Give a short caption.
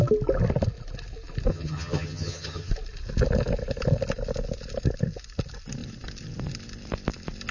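Underwater sound around a diver's camera: water sloshing and gurgling with bubbles, which comes and goes, over a constant fast crackle of clicks.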